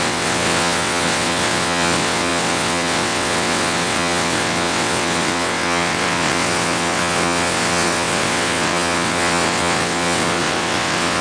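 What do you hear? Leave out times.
Creek rapids rushing: a steady, unbroken wash of whitewater tumbling over rocks.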